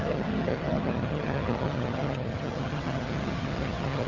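Indistinct chatter of other people talking, over a steady low rumble.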